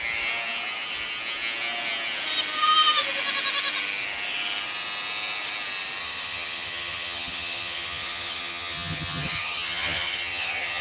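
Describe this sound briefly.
Wahl Peanut electric hair clippers running steadily, shaving the hair around a baby goat's horn buds.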